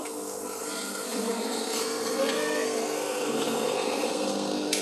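Sboly espresso machine's vibration pump running with a steady electric buzz, which gets louder about one and a half seconds in as it pushes water through the coffee capsule.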